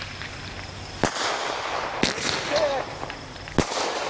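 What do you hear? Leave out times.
Aerial fireworks exploding overhead: three sharp bangs.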